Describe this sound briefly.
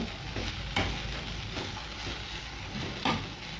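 Soya chunks and vegetables sizzling as they fry in a kadai while being stirred, with irregular knocks and scrapes of the stirring utensil against the pan.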